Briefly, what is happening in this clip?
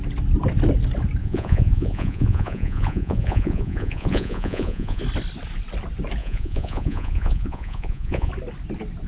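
Wind buffeting the microphone and small waves slapping against a bass boat's hull.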